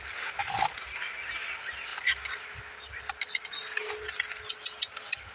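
Footsteps through grass and leafy undergrowth, then a run of small sharp clicks and rustles as hands work at the sticks and soil of a ground bird trap.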